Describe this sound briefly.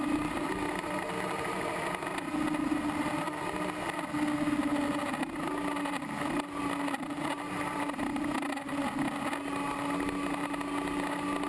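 Kawasaki ZX-10R inline-four engine running at high revs in sixth gear at around 250 km/h, with wind rushing past.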